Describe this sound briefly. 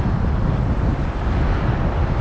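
A vehicle going by on the road.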